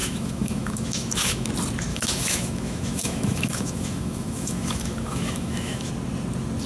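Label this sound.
slime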